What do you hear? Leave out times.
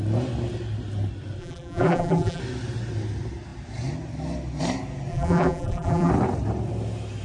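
Ford Mustang engine idling loudly and being blipped in short, sharp revs several times.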